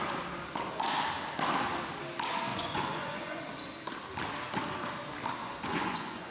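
A one-wall handball rally: sharp smacks of the small rubber ball struck by gloved hands, hitting the wall and bouncing off the floor, several times at uneven intervals, each echoing around the sports hall.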